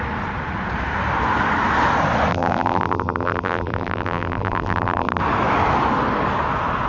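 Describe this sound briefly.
Cars passing one after another on a busy street.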